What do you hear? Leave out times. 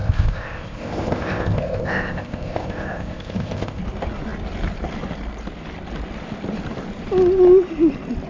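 Uneven outdoor rumble and rustle on a handheld microphone.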